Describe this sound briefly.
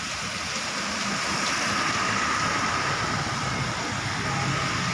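Coach bus passing close by on a wet road.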